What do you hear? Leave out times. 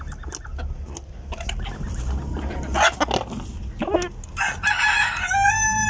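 A flock of Fayoumi and local-breed chickens clucking.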